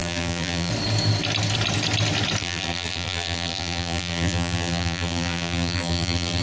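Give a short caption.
Chairlift running: a steady low hum from the moving cable with scattered light clicks and rattles.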